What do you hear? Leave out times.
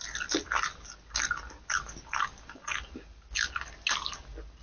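Close-miked eating sounds: a person chewing and biting mouthfuls of khichuri (soft rice and lentils) eaten by hand, a rapid run of short clicks and smacks with the odd crunch.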